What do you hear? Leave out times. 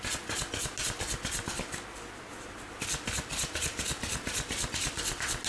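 Tarot deck being shuffled in the hands: a fast, faint patter of cards slapping together.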